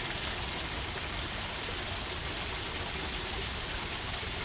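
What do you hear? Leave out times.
Garden waterfall: a steady rush of falling water, even and unbroken.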